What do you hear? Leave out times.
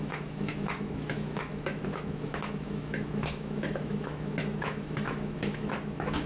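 A utensil clicking and scraping against a plastic mixing bowl as batter is emptied out.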